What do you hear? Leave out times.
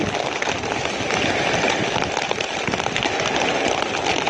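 Rain falling on a clear plastic sheet close to the microphone, a steady hiss full of separate drop ticks, over the wash of small sea waves breaking on a pebble beach.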